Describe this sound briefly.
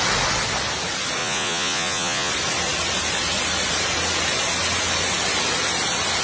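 Small waterfall cascading over rock ledges into a creek: a steady rushing of water.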